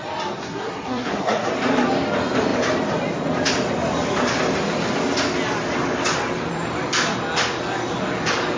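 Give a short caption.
B&M floorless roller coaster train running through its station amid voices.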